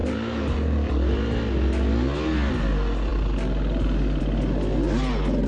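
Enduro motorcycle engine revving up and down as the throttle is worked, its pitch rising and falling several times.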